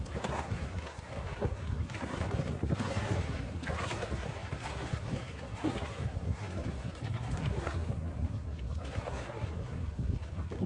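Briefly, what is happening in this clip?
Strong wind blowing across the microphone without a break.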